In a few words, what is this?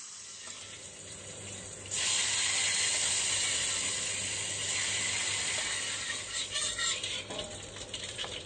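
frying food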